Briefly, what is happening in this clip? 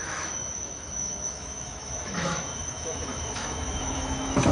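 Industrial laundry machinery running.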